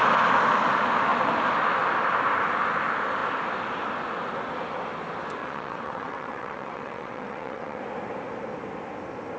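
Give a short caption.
Airplane passing overhead on its landing approach.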